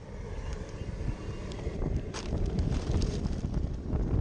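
Wind buffeting the microphone with a steady low rumble, with a plastic food bag crinkling now and then as its contents are shaken into the boil pot.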